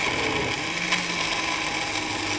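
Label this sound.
blender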